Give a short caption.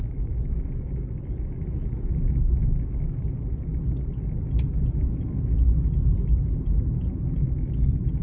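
Car driving along a paved road, heard from inside the cabin: a steady low rumble of engine and tyres.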